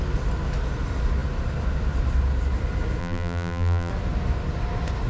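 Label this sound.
zipper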